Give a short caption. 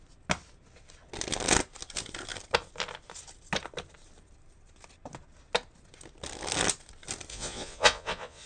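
Tarot deck being shuffled by hand: a quick patter of cards slipping and clicking against one another, with five longer, louder runs of card noise spread through it.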